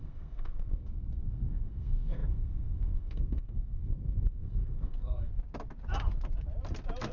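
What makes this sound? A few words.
wind noise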